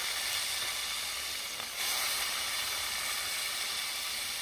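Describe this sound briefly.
Chicken pieces browning in hot oil in a large pot, giving a steady sizzle, with a couple of brief knocks as pieces are lifted out with a fork.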